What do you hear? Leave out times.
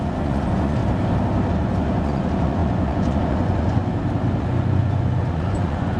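Semi truck's diesel engine running as it creeps along at low speed, heard from inside the cab as a steady low rumble.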